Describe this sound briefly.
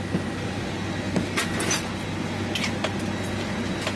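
Steady drone of an airliner cabin with a constant hum, overlaid by light clicks and clatter of meal containers and galley fittings being handled.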